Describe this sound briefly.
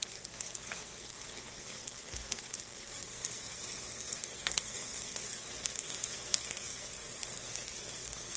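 Lobster tails sizzling on a wire grill over a charcoal fire just after liquid is poured over them, as the liquid hits the hot grill and coals.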